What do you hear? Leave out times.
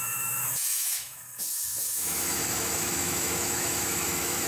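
Tormach PCNC 1100 CNC mill's spindle running an end mill through an aluminum plate under a spray of coolant: a steady hiss and hum of cutting and spraying.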